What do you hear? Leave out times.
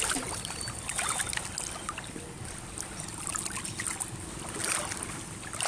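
Shallow seawater lapping and sloshing at the shoreline in irregular splashy surges.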